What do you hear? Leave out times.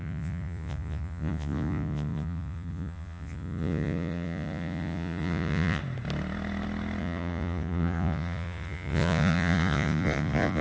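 Can-Am DS 450 sport quad's single-cylinder four-stroke engine revving up and down as it rides, mixed with scraping and clattering noise.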